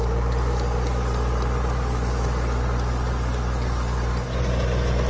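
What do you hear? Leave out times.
Farm tractor's diesel engine running steadily under load while driving a Turbay rotary tiller whose rotor churns through the orchard soil.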